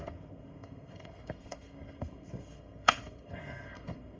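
Small screwdriver clicking and scraping against the plastic lens cover of a Polaroid OneStep 2 camera as it is pried at: scattered light ticks, a sharp click just after the start, a louder click about three seconds in, then a short scrape.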